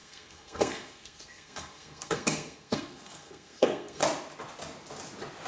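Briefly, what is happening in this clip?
Scissors cutting through the packing tape and cardboard of a parcel, with the box rustling and knocking as it is handled. Sharp cuts and rips come at irregular intervals.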